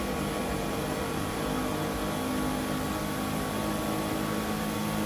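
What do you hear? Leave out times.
Dyson V11 Extra cordless stick vacuum running steadily on carpet: a constant motor whine over a rush of suction airflow.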